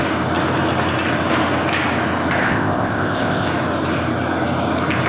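Steady, even background hiss of a meeting room, with a few faint soft clicks and rustles.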